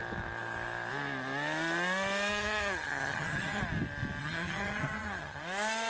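Radio-controlled model boat's motor running on the water, its pitch rising from about half a second in, then dipping and climbing again a few times as the throttle is eased and opened.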